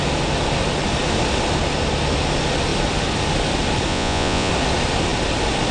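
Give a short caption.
Steady road and wind noise of a car driving along a road.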